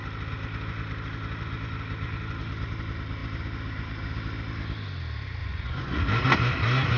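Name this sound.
snowmobile engine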